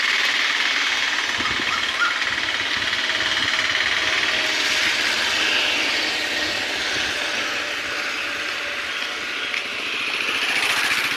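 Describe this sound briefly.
Road traffic.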